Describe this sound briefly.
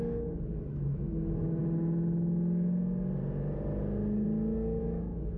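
Cammed LS6 V8 of a C5 Corvette Z06, breathing through long-tube headers, a catless X-pipe and Corsa Extreme exhaust, pulling up through the gears under acceleration, heard from inside the cabin.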